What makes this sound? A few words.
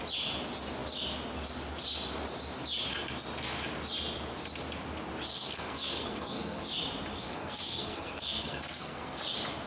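bird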